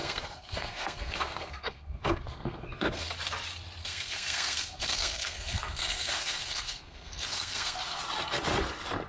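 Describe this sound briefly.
Handling packaging: a cardboard box opened and a new K&N panel air filter taken out and unwrapped from its plastic bag, with crinkling plastic and a scattering of clicks and knocks.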